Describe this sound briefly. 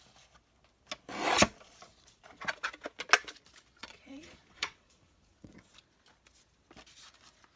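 Sliding-blade paper trimmer cutting patterned paper, a short sharp rasp of the blade running along its rail, with paper rustling and handling in between.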